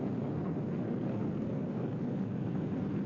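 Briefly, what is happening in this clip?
Loud, steady low rumbling roar of an atomic explosion on an archival film soundtrack.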